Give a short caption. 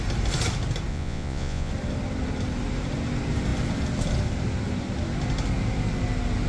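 Scania K280UB bus's diesel engine and ZF automatic gearbox under way, the engine pitch rising as it pulls and dropping at gear changes, over and over.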